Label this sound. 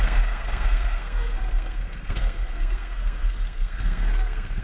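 go-kart engine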